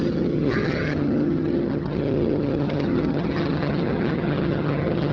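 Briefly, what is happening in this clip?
Dirt bike engines running and revving, their pitch rising and falling several times as the riders work the throttle and gears, over a steady rush of wind.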